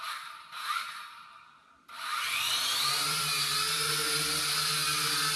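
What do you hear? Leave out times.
A few short noises.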